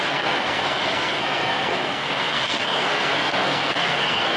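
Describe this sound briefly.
Waves and ferry wash splashing, with the low running of a passing car ferry and wind on the microphone.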